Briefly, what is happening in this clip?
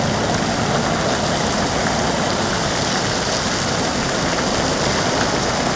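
Steady splashing hiss of water from a pond's spray fountain.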